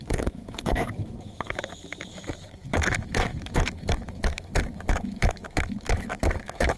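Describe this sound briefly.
Heard underwater, a metal tool knocking and crunching into Centrostephanus (long-spined) sea urchins on rock.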